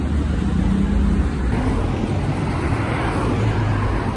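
City street traffic: steady engine and tyre noise, with a car passing about three seconds in.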